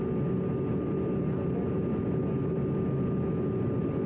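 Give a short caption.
Cabin noise inside a CRJ-200 regional jet on approach: a steady rush of airflow and engine sound with a constant whine from its two rear-mounted GE CF34 turbofans.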